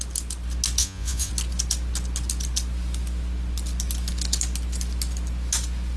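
Typing on a computer keyboard: a run of keystrokes, a short pause, then a second run, with one louder keystroke near the end.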